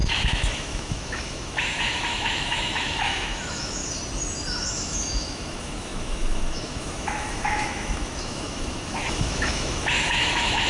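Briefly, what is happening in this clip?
Forest ambience of insects and birds: a steady high insect drone with occasional calls.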